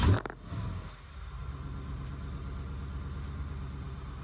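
Dodge Charger Scat Pack's 392 (6.4-litre) HEMI V8, fitted with an open cone air filter, flaring loudly just after firing up, then settling into a steady idle.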